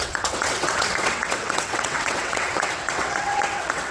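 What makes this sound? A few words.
applause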